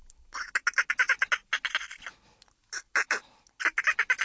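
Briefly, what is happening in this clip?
Dolphin chatter.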